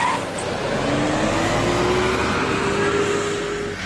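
Black taxi cab pulling away fast: a brief tyre squeal, then the engine accelerating, its pitch rising steadily for about three seconds before it stops near the end.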